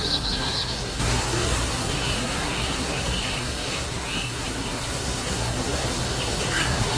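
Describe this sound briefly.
Outdoor ambience of small birds calling: scattered short chirps, a rising whistle and a fast trill, over a steady low rumble and hiss.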